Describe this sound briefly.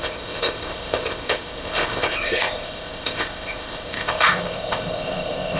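Cooking sounds in sequence: a few sharp taps of a salt-and-pepper shaker.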